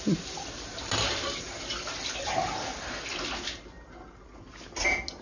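A metal ladle clinking against a stainless steel pot of simmering vegetable soup. A steady bubbling noise runs for about four seconds with a knock about half a second in, then sharper clanks, the loudest at the very end.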